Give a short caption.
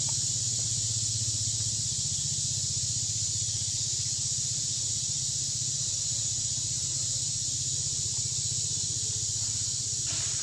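Steady high-pitched drone of forest insects.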